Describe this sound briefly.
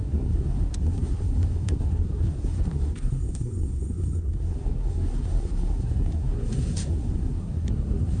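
A car driving on snow-covered streets, heard from inside the cabin.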